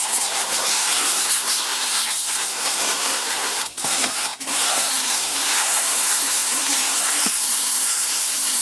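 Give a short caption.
Small electric pressure washer running, its motor humming under the hiss of the water jet hitting the inside of a plastic washing-machine tub.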